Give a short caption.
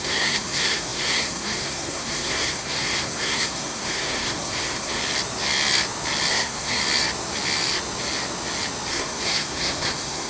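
Electric nail drill running with a cone-shaped bit worked along the nail's sidewalls and cuticle line to clear dead cuticle skin.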